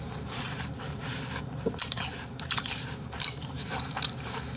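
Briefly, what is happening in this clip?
Raw apple slices being bitten and chewed, crisp crunches that come in clusters.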